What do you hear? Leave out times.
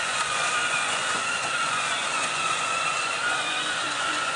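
Peg Perego John Deere Gator 6x4 ride-on toy's battery-powered electric drive motors and gearboxes whining steadily as it drives, the pitch wavering up and down with the load.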